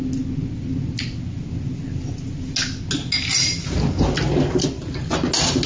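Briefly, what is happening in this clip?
Metal spoon clinking and scraping against a glass mixing bowl as a chopped chili-and-shrimp relish is stirred.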